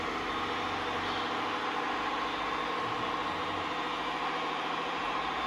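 Scale RC truck's engine-sound module playing a steady diesel idle, an even chugging hum with a fast regular pulse.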